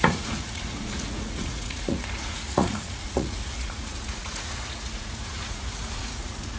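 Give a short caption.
Scrambled eggs sizzling steadily in a frying pan while a wooden spatula stirs and scrapes them, with irregular sharp knocks of the spatula against the pan.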